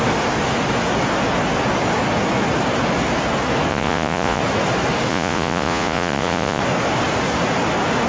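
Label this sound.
river rapids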